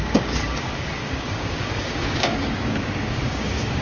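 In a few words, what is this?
ladle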